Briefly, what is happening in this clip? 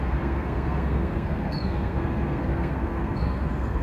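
Outdoor ambience by a pond: a steady low rumble, like wind or distant traffic, with a few faint, short, falling bird chirps.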